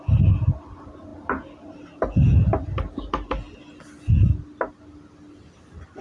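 Handling noise from a smartphone held in the hand: three short low rubbing thumps and about half a dozen sharp clicks and taps scattered through, over a faint steady hum.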